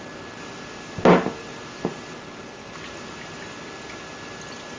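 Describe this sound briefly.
Flannel wipes being dropped and pressed into cleaning solution in a large glass jar, with faint wet handling sounds.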